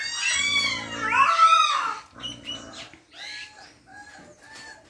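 Newborn Rajapalayam puppies, a few days old, squeaking and whining while nursing: high, wavering cries that crowd the first two seconds, then thin out to a few short, flat squeaks.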